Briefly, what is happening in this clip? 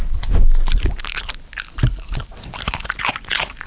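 A small dog eating close to the microphone: irregular wet chewing, licking and mouth clicks as it picks up cooked sweet potato, black beans and shredded cheese.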